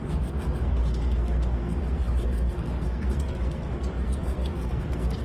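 A fox squirrel chewing a grape held in its paws: many quick, soft, irregular munching clicks over a steady low rumble.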